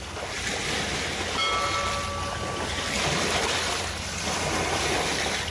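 Sea waves breaking and washing over a rocky shore, a steady rush of surf. About one and a half seconds in, a short ringing tone sounds over it and fades within about a second and a half.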